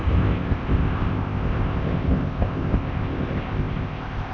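Wind buffeting the microphone of a camera on a moving e-bike: a steady low rumbling rush.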